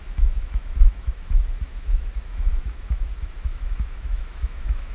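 Low rumble and uneven thuds on a body-worn camera's microphone as its wearer walks over sand, the footfalls jolting the camera.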